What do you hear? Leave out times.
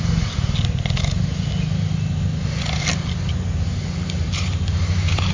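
Fillet knife cutting and scraping along a sheepshead's scaled body on a plastic cutting board.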